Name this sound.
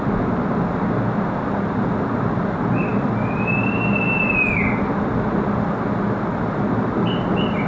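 parrot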